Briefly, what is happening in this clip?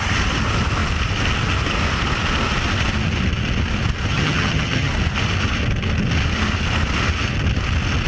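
Rushing air of a skydiving freefall buffeting the camera's microphone: a loud, steady rush with a heavy low rumble.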